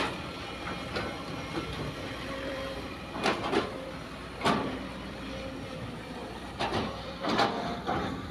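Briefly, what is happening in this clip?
Sumitomo hydraulic excavator's diesel engine running steadily under load, with repeated sharp clanks and knocks as the bucket digs and moves soil.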